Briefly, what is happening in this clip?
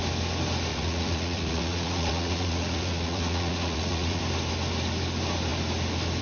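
Tractor engine and corn grinder running steadily while grinding ear corn: a loud, unbroken machine drone with a strong low hum.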